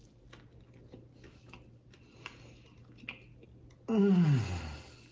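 A person chewing a soft White Castle slider with faint, wet mouth clicks, then, about three and a half seconds in, a loud 'mmm' of enjoyment that falls in pitch over about a second.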